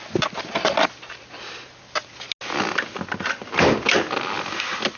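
Clicks and knocks of handling tools and plastic trim in a BMW 3 Series: a screwdriver lifted from the trunk's foam tool kit tray, then the hood release lever pulled. The sharpest knocks come about four seconds in.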